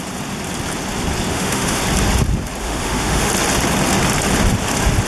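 Winter storm: hail and wet snow hissing and pattering in gusty wind, growing louder, with a brief lull about two and a half seconds in.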